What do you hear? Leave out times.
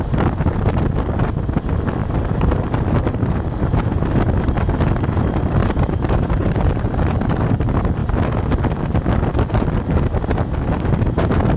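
Wind buffeting the microphone on a moving motorcycle, loud and steady, with the Moto Guzzi Bellagio's V-twin engine running underneath at a steady road speed.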